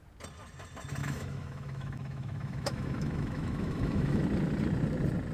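Ligier microcar's engine starting about half a second in, then running with a steady low hum that grows louder as the car moves off. A single sharp click sounds about halfway through.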